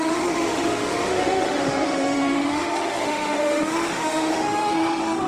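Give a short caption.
A pack of dwarf race cars racing, their high-revving motorcycle engines running together in a loud, steady drone. Several engine pitches overlap, rising and falling as the cars accelerate and lift around the track.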